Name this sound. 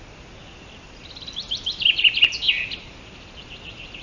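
songbird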